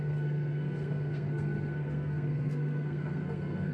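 Boeing 737-800's CFM56-7B jet engines running steadily, heard from inside the cabin over the wing as the plane rolls slowly on the runway: a constant low hum with a thin high whine over it.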